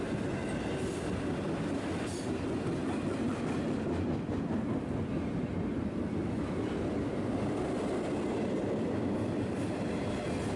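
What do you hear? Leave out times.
Freight cars rolling past on two adjacent tracks: intermodal flatcars carrying trailers and a string of tank cars. The wheels on the rails make a loud, steady rumble with clickety-clack over the rail joints.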